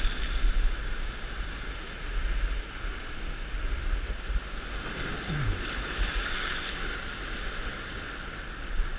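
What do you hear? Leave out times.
Ocean swell surging and washing through a narrow rock gutter.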